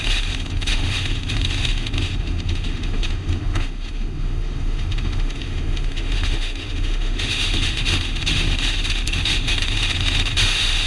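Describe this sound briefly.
1987 Shelby GLHS's turbocharged 2.2-litre four-cylinder engine running hard at speed on track, under a dense rumble of wind and road noise.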